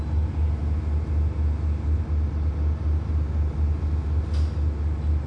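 Diesel engine of a standing passenger train idling: a steady low throb that pulses evenly, with a few light clicks near the end.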